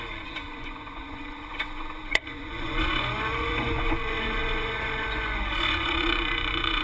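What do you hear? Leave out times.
Caterpillar forklift's engine revving up and down as the truck spins donuts on concrete.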